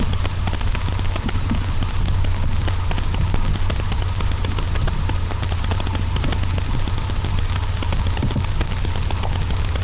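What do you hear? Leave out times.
Small dog pawing and nosing at a fabric quilt, making irregular scratches and clicks over a steady low hum.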